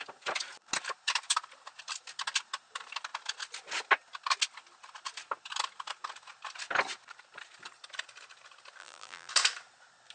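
Hard plastic parts of a Furby toy clicking and rattling as its body shell is handled and pried apart with a thin metal pick: a run of quick, irregular light clicks, with a couple of louder knocks near the end.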